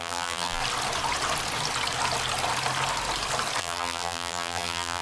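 Tabletop fountain water falling from a tilted terracotta pot onto stones and into the basin: a steady splashing trickle that fades in at the start.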